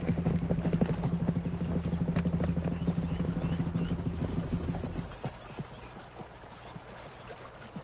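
Rapid clattering over a steady low hum. About five seconds in, the hum drops to a lower, fainter one and the clatter thins to scattered clicks.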